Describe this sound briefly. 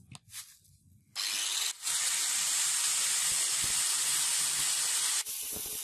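A few light metal clicks and taps as the hammer is set in the vise.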